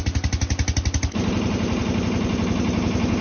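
An engine running with a fast, even chugging pulse of about a dozen beats a second. Nearly one and a half seconds in, the sound cuts abruptly to a steadier engine hum.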